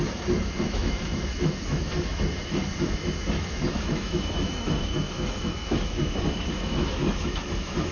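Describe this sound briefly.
Cab of V&T #29, a 1916 Baldwin steam locomotive, under way: a rumble with steam hiss and rail clatter.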